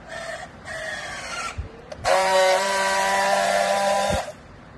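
A battery-powered handheld strapping tool tensioning a plastic strap around a bale: its motor runs in two short bursts, then gives a louder, steady whine for about two seconds as it friction-welds the strap seal, and stops sharply.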